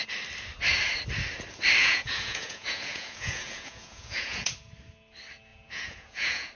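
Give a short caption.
A person breathing hard and fast, panting in short hissing breaths, as from running through snow.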